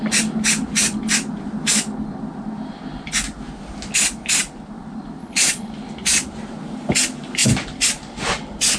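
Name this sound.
spray paint can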